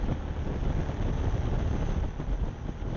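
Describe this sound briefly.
Wind buffeting the microphone over a Cagiva Navigator's V-twin engine running at road speed.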